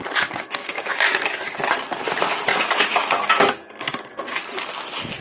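Unboxing handling noise: a cardboard box being opened and plastic packaging crinkling and rustling, with a few sharp clicks.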